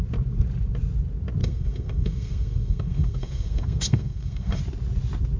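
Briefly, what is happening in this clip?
Inside an Opel car with an Easytronic automated manual gearbox driving on snow: a steady low rumble of engine and tyres, with scattered short clicks and knocks.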